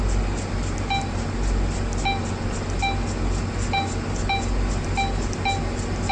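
Canon 5540 copier's touch panel giving a short beep at each tap on its on-screen keyboard, about eight identical beeps at uneven intervals of half a second to a second, over a steady low hum.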